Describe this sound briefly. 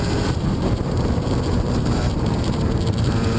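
The onboard 125 cc motorcycle's engine pulling up through the revs and dropping back several times as the rider shifts gear and eases off for bends, with wind rushing over the microphone.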